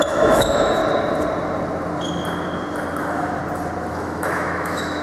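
Table tennis ball bouncing between points: about five separate short clicks, several with a brief high ringing ping, spaced unevenly over a few seconds.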